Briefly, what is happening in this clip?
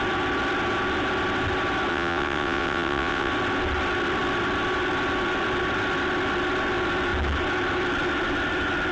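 Honda Gold Wing motorcycle engine running steadily at cruising speed, its steady hum mixed with road and wind noise.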